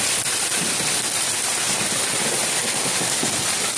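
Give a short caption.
Steady rain falling on leafy forest trees: an even hiss with many scattered separate drops ticking close by.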